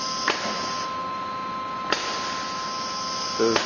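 Air-actuated three-jaw chuck on the workhead spindle of an Okamoto IGM-15NC CNC internal grinder cycling open and closed. There are three sharp clacks, about a second and a half apart, with compressed air hissing between them, over a steady machine whine.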